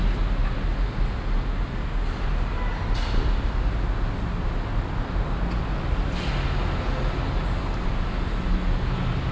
homeless people with shopping carts and pigeons in a small alley in the early afternoon
soundmap international
social ambiences/ listen to the people - in & outdoor nearfield recordings